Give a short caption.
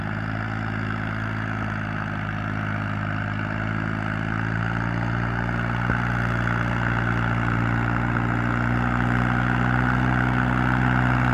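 Massey Ferguson 240 tractor's three-cylinder diesel engine running steadily under load, hauling a trolley heavily loaded with logs. The engine note shifts pitch a few times and grows steadily louder as the tractor approaches.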